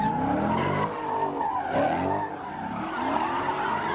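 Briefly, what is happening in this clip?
Car engine revving up and down over and over while its tyres squeal and skid through donuts on the pavement.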